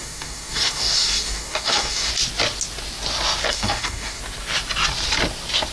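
Pages of a large hardcover picture book being turned by hand: soft paper rustles and light clicks and brushes, with one sharper click about two and a half seconds in.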